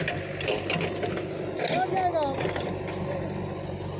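Heavy diesel engine running steadily at idle, with a short human call about two seconds in.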